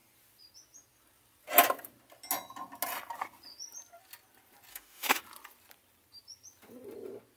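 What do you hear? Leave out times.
Rattling and rustling in a wire-mesh rabbit cage as rabbits and a hand move about inside, with a few sharp knocks.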